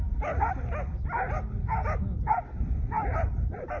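Greyhounds yelping and whining in short, high cries, about two a second.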